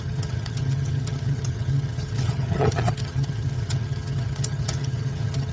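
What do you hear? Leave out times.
Scattered small clicks as the number wheels of a Masterlock 651 brass combination padlock are turned one at a time and the shackle is tried, over a steady low hum.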